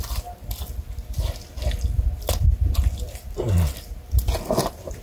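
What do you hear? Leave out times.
Hands working wet mud and stones while packing mud into a dry-stone wall: scattered clicks, knocks and soft squelches.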